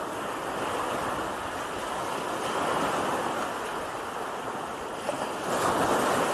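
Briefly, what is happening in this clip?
Gentle ocean surf.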